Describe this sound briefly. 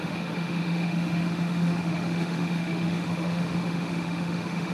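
Electric S-Bahn train standing at an underground station platform.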